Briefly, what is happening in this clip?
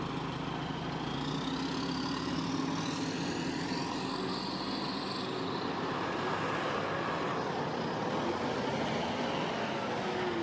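Diesel engine of a 2003 Seagrave Marauder fire engine running as it pulls out and drives off down the street.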